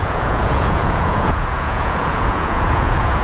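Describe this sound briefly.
Wind rushing over the microphone of a selfie-stick camera on a moving electric unicycle, mixed with road noise.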